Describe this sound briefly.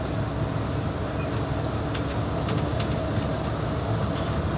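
Steady engine and road noise inside a BRTC bus cabin as it drives along a highway, with vehicle horns tooting now and then.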